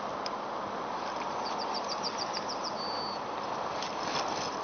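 Open-field ambience: a steady outdoor hiss. About two seconds in, a bird sings a quick run of about seven high notes ending in a short held note. Scattered clicks and rustles, more of them in the second half, come from a bag being handled.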